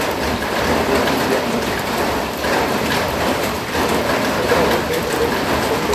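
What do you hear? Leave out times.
Steady rain: an even hiss with scattered small ticks of falling drops.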